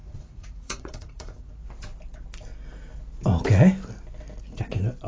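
A few light, sharp clicks and clinks of paintbrushes being handled and set down against hard painting gear, then a man's voice in the second half.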